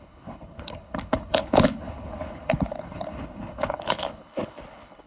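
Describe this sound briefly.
Fingers rubbing and tapping on a phone held close, scratchy crunching clicks and scrapes, irregular.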